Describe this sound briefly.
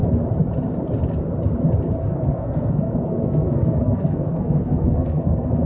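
Steady low road and engine noise inside the cabin of a moving Ford Fiesta ST.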